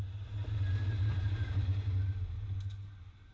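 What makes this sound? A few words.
diesel locomotive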